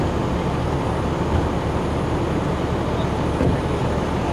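Steady low rumble of vehicles, with a short knock about three and a half seconds in and a fainter one just after the start.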